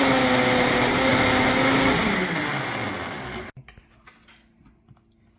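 Nutri Ninja personal blender motor running at speed, pureeing onion, pepper and seasoning in a smoothie cup. Its pitch sags about two and a half seconds in and it cuts off abruptly about three and a half seconds in, followed by a few faint clicks of the cup being handled.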